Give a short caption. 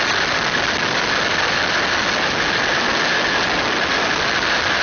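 Flex-wing microlight trike in cruising flight: the engine drones steadily under loud rushing airflow on the microphone, with a steady high tone riding on top.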